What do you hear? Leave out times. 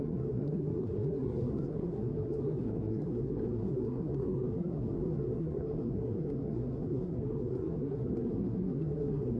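Steady, low cabin roar of an Airbus A220 heard from inside the passenger cabin: engine and airflow noise from its Pratt & Whitney PW1500G geared turbofans, even in level throughout.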